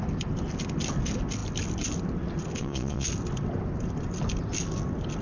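Light, irregular clicking and rattling over a steady low rumble.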